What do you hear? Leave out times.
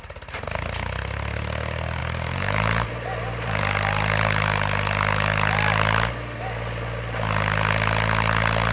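Eicher diesel tractor engine running at low revs.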